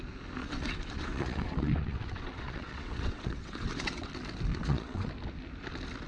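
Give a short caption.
Wind buffeting the microphone of a moving camera, a low rumbling noise broken by frequent irregular knocks and rattles.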